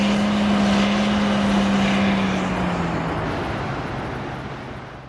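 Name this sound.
4WD engine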